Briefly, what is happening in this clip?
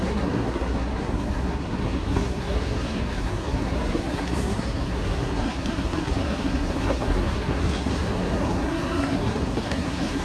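Freight train's covered hoppers and boxcars rolling past at steady speed: a loud, even rumble with a continuous clatter of steel wheels on the rails.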